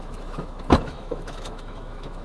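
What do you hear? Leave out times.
Scattered knocks, clicks and rattles over a steady low hum.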